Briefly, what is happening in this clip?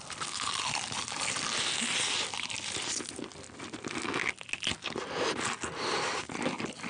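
Crispy fried chicken drumstick crust being eaten close to the microphone. First a quick run of small crackles.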